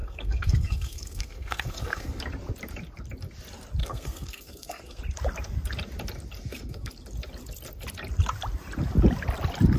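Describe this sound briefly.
Canoe paddle strokes in lake water: irregular splashes and trickling drips off the paddle blade.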